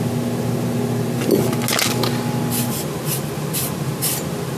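Small contact sounds of hand soldering a surface-mount chip: a sharp click about a second in, then a quick cluster of short scrapes and a few faint brief hisses as the soldering iron tip and solder wire work the pins. A faint low hum runs underneath and stops about two and a half seconds in.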